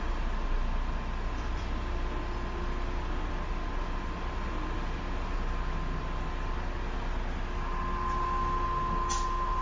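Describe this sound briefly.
Public transport vehicle riding, heard from inside.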